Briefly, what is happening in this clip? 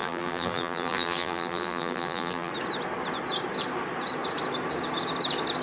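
Newly hatched chicks peeping.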